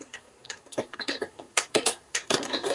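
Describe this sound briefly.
Typing on a computer keyboard: a run of short, irregular key clicks.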